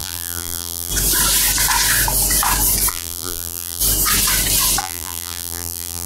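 Whiteboard eraser wiping marker off a whiteboard, faint, in quick repeated rubbing strokes.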